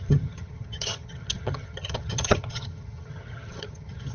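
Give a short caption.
A small metal wrench clinking and clicking against the propeller nut as it is cranked down onto a drone motor shaft.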